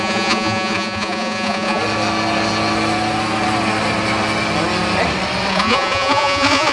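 Radio-controlled model unlimited hydroplane engines running at racing speed, a steady high-pitched drone. About five seconds in, one engine note drops away and another rises and wavers.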